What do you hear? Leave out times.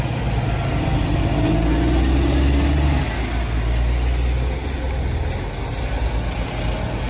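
Heavy semi-trailer trucks driving by with their diesel engines running, with horn toots among them.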